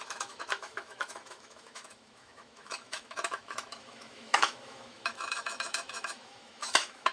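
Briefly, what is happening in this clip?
Steel square tubing and metal measuring tools being handled on a wooden workbench: irregular sharp metallic clinks and knocks, some ringing briefly, with quieter scraping and rattling between them.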